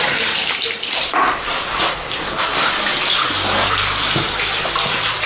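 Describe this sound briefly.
Wet scrubbing and rubbing strokes on a wooden furniture piece.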